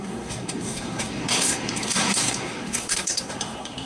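Sharp plastic clicks and knocks of a mains plug being handled and pushed into a power strip: a few single clicks, then a quick cluster about three seconds in, over a faint steady hum.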